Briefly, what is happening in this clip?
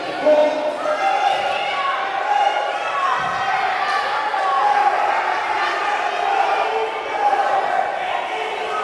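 Several voices shouting over one another in a large hall, with a few dull thuds now and then.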